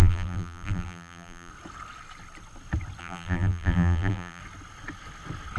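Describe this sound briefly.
Water splashing and slapping against a sea kayak's hull as it is paddled through choppy water, with wind buffeting the microphone.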